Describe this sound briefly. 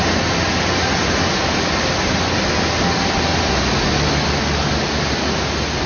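Cane Creek Falls running at high water: a loud, steady roar of heavy water plunging into its pool.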